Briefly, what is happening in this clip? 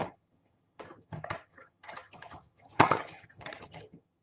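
Hands tearing open a 2016-17 Upper Deck SP Authentic hockey card box and its card packs.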